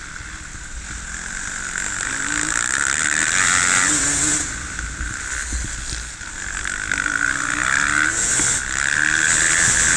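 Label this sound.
dirt bike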